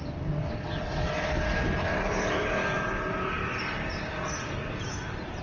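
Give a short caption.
A small motor scooter passing close by.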